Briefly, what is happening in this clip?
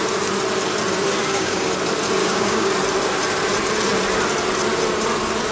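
Honeybees buzzing in a steady hum around an open hive while a comb frame is held out of it.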